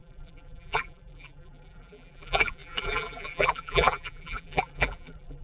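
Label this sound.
water splashing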